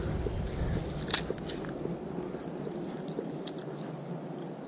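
Wind rumbling on the microphone while a spinning rod and reel are handled, with light ticks and one sharper click just under one and a half seconds in.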